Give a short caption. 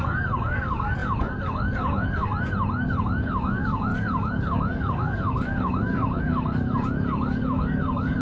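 Ambulance siren in yelp mode.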